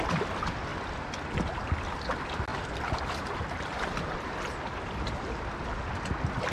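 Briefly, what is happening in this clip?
River current washing around a drifting WaterMaster inflatable raft: a steady rush of moving water with a few small splashes and ticks.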